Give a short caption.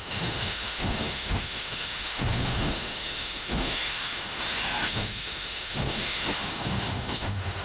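Fiber laser tube cutter cutting a galvanized steel square tube: a loud steady hiss of the assist gas jet at the cutting head, with occasional crackles.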